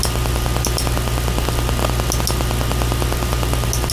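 Computer mouse clicks: four quick double ticks, each a button press and release, spaced about a second or more apart, over a steady low electrical hum.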